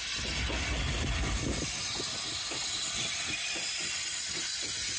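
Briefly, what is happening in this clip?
0-8-0T steam tank locomotive passing close by hauling coaches, with a strong hiss of steam.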